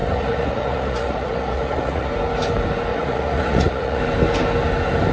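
Machinery aboard a ship running with a steady low drone and a constant hum, with a few faint clicks.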